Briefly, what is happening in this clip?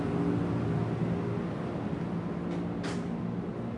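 Interior of a JR East 113-series electric train car.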